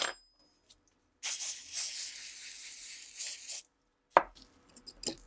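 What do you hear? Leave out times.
Metal hand tools scraping and picking at rust and caked grime on an old rifle: a flat tool grinding in a rusted screw head, and a pointed pick scraping dirt from the wooden stock and metal parts. Many short scrapes and clicks in separate bursts.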